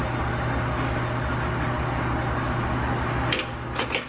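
Steady low hum and rumble of running shop machinery. Near the end come three sharp metallic clicks as steel tools are handled on a steel surface plate.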